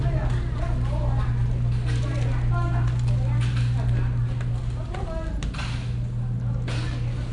vancouver - east georgia street - chin. market
in a chinese supermarket in china town
soundmap international
social ambiences/ listen to the people - in & outdoor nearfield recordings